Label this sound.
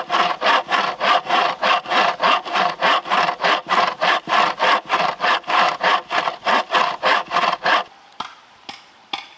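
hand saw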